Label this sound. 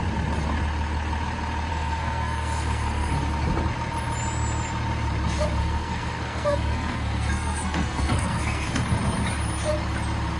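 garbage truck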